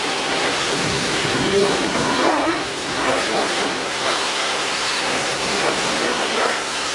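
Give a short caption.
Car wash pressure wand spraying a steady, loud jet of water onto a car's body panels and windows, a continuous hiss.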